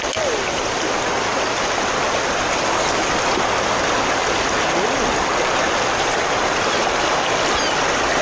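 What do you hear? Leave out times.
Steady rushing of a shallow river flowing over gravel.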